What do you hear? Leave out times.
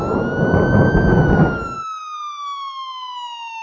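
An emergency-vehicle siren wails.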